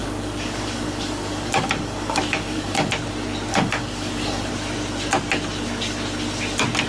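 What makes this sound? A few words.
push button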